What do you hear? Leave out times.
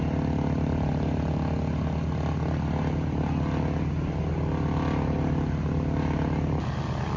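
North American Harvard's Pratt & Whitney R-1340 nine-cylinder radial engine running steadily at low power as the aircraft taxis, with its propeller turning.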